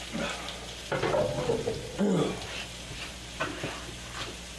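A plastic cutting board and kitchen utensils being handled and set down, a few light knocks and clatters, over faint sizzling from a lobster tail on a tabletop electric grill.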